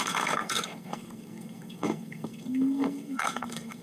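Hard plastic toy building blocks and figures being handled and knocked against a plastic tray: a quick clatter of clicks at first, then a few single taps.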